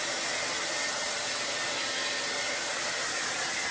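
Handheld hair dryer running steadily, blowing air through damp hair: an even rushing blow with a faint high whine in it.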